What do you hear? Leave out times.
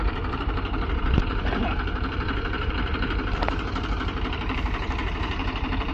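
Tractor diesel engine running steadily at idle.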